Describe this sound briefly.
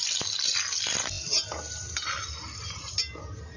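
Garlic cloves sizzling in hot oil in a large black iron wok.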